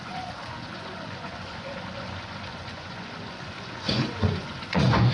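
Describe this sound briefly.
A pot of chicken and beef stew boiling, a steady faint bubbling.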